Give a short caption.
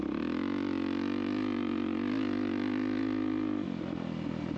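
Single-cylinder motorcycle engine being ridden, its revs rising and falling again and again as the throttle is opened and eased off.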